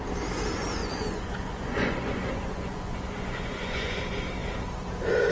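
A person breathing hard while resting after exertion, over a low steady background, with one louder breath near the end.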